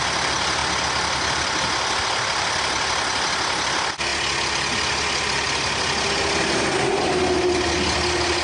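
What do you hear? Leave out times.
Fire engine's diesel engine idling steadily.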